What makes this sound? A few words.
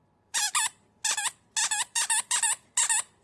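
squeaky toy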